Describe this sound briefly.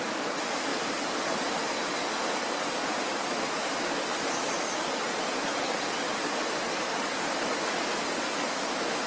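Kirowa Woda, a Tatra mountain stream, rushing with a steady, even sound of flowing water that does not change.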